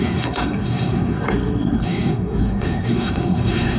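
Hands rubbing and handling a Blu-ray steelbook and its card artwork sleeve, a faint steady rustle with a sharp click about half a second in and a fainter click about a second later.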